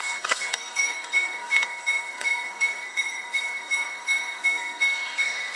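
A railroad bell ringing steadily, about three strokes a second, as a train backs slowly past. A few sharp clacks come in the first couple of seconds.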